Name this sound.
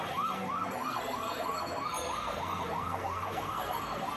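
siren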